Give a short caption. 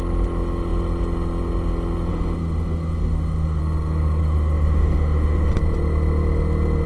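Motorcycle engine running on the move, with a steady low rumble.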